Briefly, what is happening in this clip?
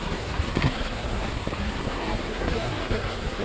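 Loud, steady rushing noise like heavy static fills the whole stretch, with no distinct events, and covers any speech under it.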